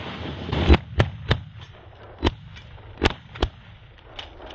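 Shotguns from several hunters firing in a rapid volley: about six sharp shots within three seconds starting about a second in, followed by a couple of fainter shots near the end.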